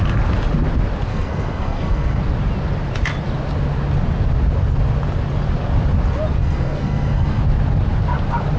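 Steady low outdoor rumble of wind on the microphone, running without a break. A short pitched call curves up and down just after the start, and a single sharp click comes about three and a half seconds in.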